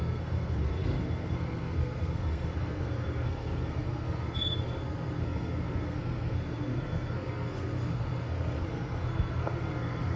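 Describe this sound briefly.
KONE hydraulic elevator car travelling, with a steady low hum through the cab.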